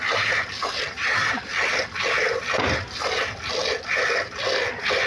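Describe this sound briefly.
Milk squirting from a cow's teats into a plastic container during fast hand milking.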